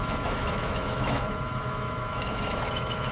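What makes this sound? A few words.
drill press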